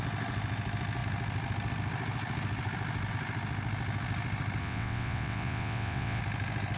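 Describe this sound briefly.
Ford 5000 tractor engine running steadily, with a deep, even engine hum.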